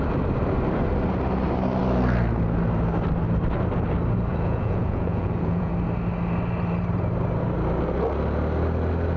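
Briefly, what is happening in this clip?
Motor scooter engine running steadily under way, with wind and road noise on the microphone.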